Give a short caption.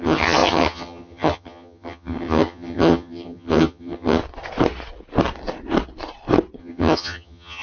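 Ice being bitten and chewed.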